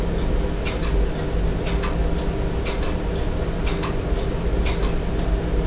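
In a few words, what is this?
clock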